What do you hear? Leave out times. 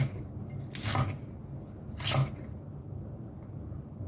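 Kitchen knife chopping green chilies into small pieces.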